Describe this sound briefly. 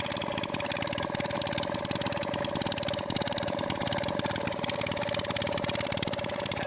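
Kirloskar diesel engine running steadily with a rapid, even knocking beat as it drives an irrigation water pump. Water gushes from the pump's outlet pipe and splashes onto the ground.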